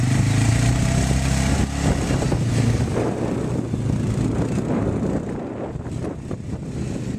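Can-Am quad ATV engine running steadily close by, then, about one and a half seconds in, turning rougher and slowly fading as the ATV pulls away across the sand.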